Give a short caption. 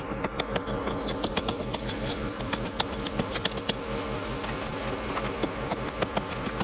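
Rapid, repeated hammer blows on a chisel, chipping out a concrete door step, over a steady engine-like drone.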